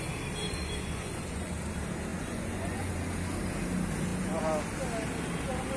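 Steady road traffic noise with a low rumble. A brief voice is heard in the background near the end.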